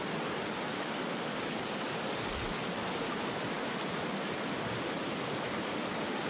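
Shallow mountain creek rushing over rocks and through riffles, a steady, even rush of water.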